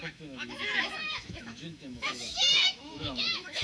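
Men's voices shouting and calling out during a football match, with one loud, high-pitched yell a little past the middle.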